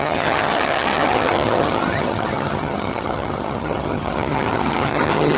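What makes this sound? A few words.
waves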